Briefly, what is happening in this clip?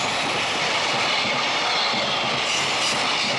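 Container wagons of a freight train rolling past at speed, wheels running on the rails. The sound is steady.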